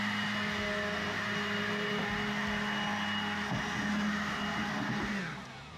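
Ryobi cordless leaf blower running at full speed with a steady whine and rush of air, blowing dirt off a truck cab's floor. About five and a half seconds in it is let off and winds down with a falling pitch.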